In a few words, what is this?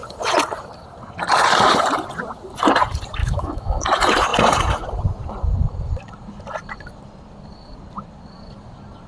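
water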